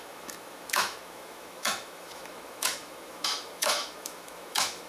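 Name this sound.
slime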